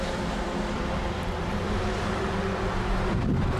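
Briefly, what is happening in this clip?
A vehicle engine running steadily with a low hum, over general outdoor noise.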